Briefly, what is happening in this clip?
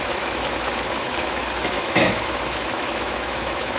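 Diced chayote and shrimp simmering in their juices in a ceramic nonstick pan: a steady crackling, bubbling hiss.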